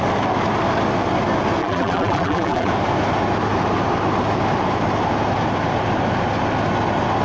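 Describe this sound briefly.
Wheat thresher running steadily while being fed straw, belt-driven from a New Holland Ghazi 65 hp tractor's diesel engine working under load.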